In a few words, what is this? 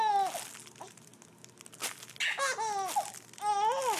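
baby laughter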